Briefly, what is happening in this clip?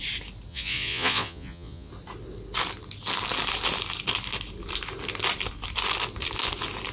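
Thin plastic packaging bag crinkling and rustling in irregular bursts as it is handled and opened to take out a cable.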